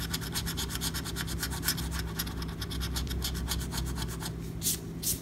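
A coin scratching the coating off a scratch-off lottery ticket in quick, faint back-and-forth strokes, about ten a second, that give way to a few last separate scrapes near the end.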